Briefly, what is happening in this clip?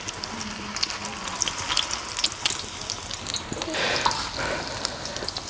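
Egg-coated potato patties (aloo tikki) shallow-frying in oil on a flat tawa, sizzling steadily with sharp crackling pops. A wooden spatula turning them and a metal spoon knock and scrape against the griddle now and then.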